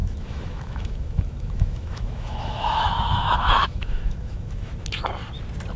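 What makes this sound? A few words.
duck, shotgun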